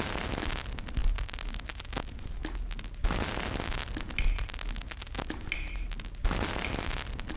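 Crackling, hissing noise full of irregular sharp pops and clicks, like static.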